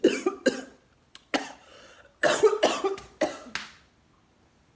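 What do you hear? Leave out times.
A woman coughing in several harsh fits, set off by the sharp, too-zesty taste of an orange she has just bitten into.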